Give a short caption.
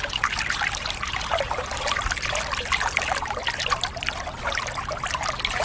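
Steady, faint trickling of running water, like a small stream, with a constant fine crackle.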